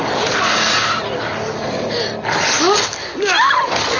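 Fight-scene audio from a TV episode: a dense rushing noise in the first second, then a few short cries rising and falling in pitch in the last second and a half.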